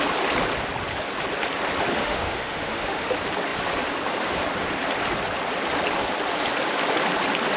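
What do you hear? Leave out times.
Shallow creek rippling over rocks: a steady rush of running water.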